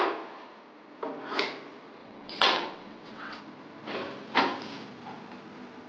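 Small objects set down and dropped into a white plastic drawer by a robot's hands, with the drawer slid shut: about six short clacks and scrapes, roughly a second apart.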